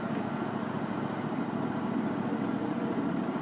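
Onboard engine of a 7¼-inch gauge model SD40-2 diesel locomotive idling steadily while the locomotive stands.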